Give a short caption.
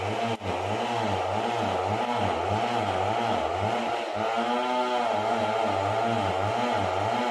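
Stihl chainsaw engine running continuously, its pitch wavering up and down, with a few brief rises in revs.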